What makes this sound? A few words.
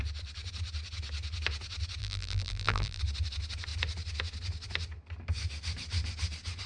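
scrubbing brush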